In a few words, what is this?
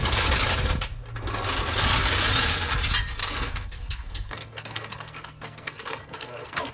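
floor jack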